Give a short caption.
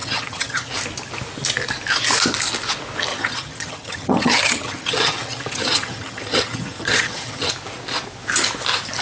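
People biting into and chewing raw green bell pepper: irregular crisp crunches.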